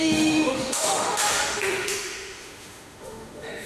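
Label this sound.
badminton racket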